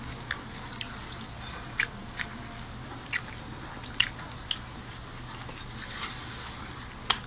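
Close-up eating sounds of people chewing and biting into moghlai paratha, an egg-stuffed fried flatbread: about eight short, sharp mouth clicks and smacks at uneven intervals, the sharpest near the end, over a low steady hum.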